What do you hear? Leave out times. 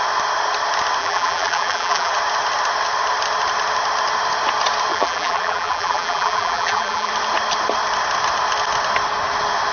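A knife slicing mushrooms on a cutting board, a quick run of sharp clicks.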